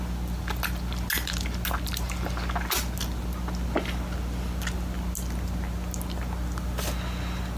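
Scattered wet mouth clicks and smacks as sticky edible residue is licked off the fingers, the loudest about two and a half seconds in.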